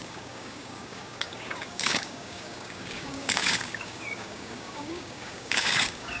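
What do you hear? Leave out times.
Treadle pump being worked.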